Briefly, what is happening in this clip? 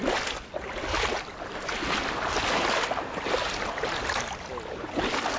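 Small Mediterranean waves breaking and washing up a sand-and-pebble shore.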